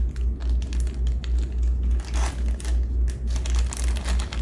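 A crinkly black plastic packet crackling as it is handled and folded in the hands, with irregular crinkles throughout. A steady low hum sits underneath.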